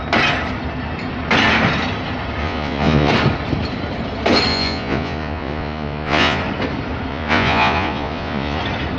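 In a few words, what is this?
train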